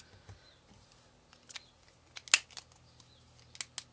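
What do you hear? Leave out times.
Crafting tools handled on a tabletop: faint scratching and rubbing on paper.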